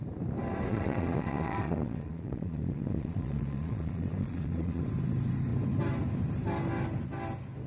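Two GE Evolution-series diesel locomotives haul a freight train past with a steady low engine rumble. The air horn sounds one long blast about half a second in, then several shorter blasts near the end.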